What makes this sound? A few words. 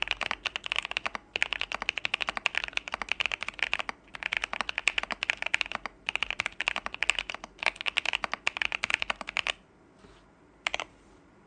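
mechanical keyboard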